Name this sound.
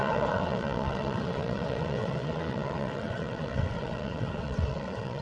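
jet engine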